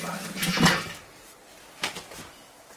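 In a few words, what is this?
handling noise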